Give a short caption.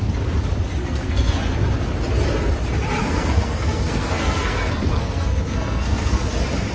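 Train rolling past with a steady low rumble of railcars on the track.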